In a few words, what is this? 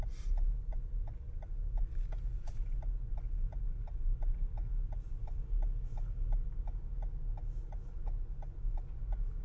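turn signal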